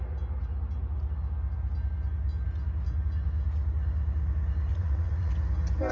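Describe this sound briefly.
Union Pacific diesel locomotive's air horn sounding the grade-crossing signal as it approaches.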